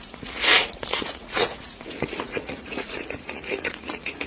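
Close-up eating sounds: a crunchy bite into a burger stuffed with a fried chicken cutlet just under a second in, then steady chewing with many small crisp crunches.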